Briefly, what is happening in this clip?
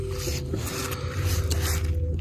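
Gloved hand rubbing and scraping wet mud off a metal plate in a car's engine bay, in short irregular strokes, to uncover its stamped numbers. A faint steady low hum runs underneath.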